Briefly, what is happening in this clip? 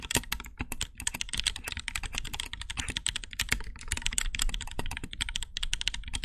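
Continuous typing on a Lyn Whale R2 tenkeyless mechanical keyboard: a sandwich-mount aluminium case with a 1.6 mm stainless steel plate, Gateron Yellow linear switches lubed with 205g0, Durock screw-in stabilisers and DCS keycaps. It makes a rapid, unbroken stream of key strikes and bottom-outs.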